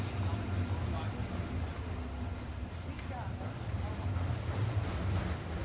Köln Hbf: in der Bahnhofstiefgarage, auf dem Weg zum Gleis - In der Bahnhofstiefgarage, auf dem Weg zum Gleis 4
Cologne Mainstation: in the garage, on the way to platform 4…
Cologne, Germany, 2 October